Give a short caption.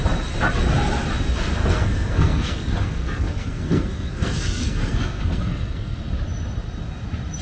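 Steam locomotive rolling slowly past at close range.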